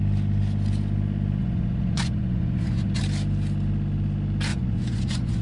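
A spade chipping and scraping at hard rock in a narrow trench, four sharp strikes, the loudest about one and a half seconds in. Under it, a small tracked excavator's engine idles steadily.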